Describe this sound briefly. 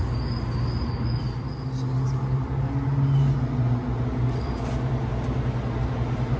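A low steady hum runs throughout.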